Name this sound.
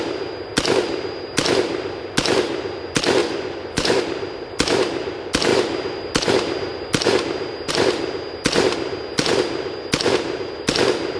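rifle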